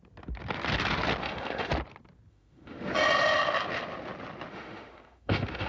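Dry cereal rattling out of a cardboard box into a bowl, in three bursts of pouring and shaking; the middle burst has a ringing tone over the rattle.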